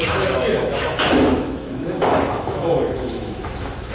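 Indistinct men's voices talking in a room, with a few short knocks in among them.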